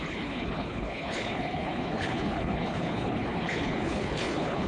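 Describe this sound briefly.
Moscow Metro 81-760/761 'Oka' train leaving a station.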